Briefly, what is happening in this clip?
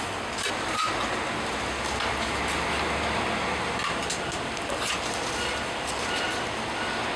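Metal spatula clinking against a stainless tray of red bean paste and cast-iron taiyaki molds as paste is scooped and laid on the batter.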